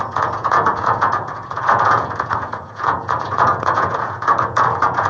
Utena, Lithuania, rain on a wire
rain on a single wire captured with contact microphones